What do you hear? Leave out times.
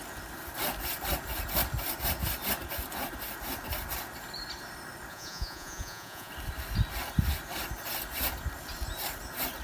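Hand saw cutting through a tree branch in steady, repeated back-and-forth strokes, with bouts of low rumble now and then.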